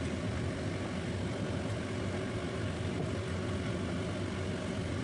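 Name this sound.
hum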